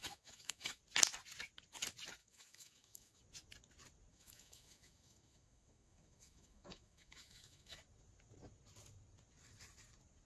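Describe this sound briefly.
Hands handling slime and small plastic containers of toppings: scattered crackly, rustling handling noises with a few sharp plastic clicks, and louder rushing bursts as add-ins are shaken and poured out.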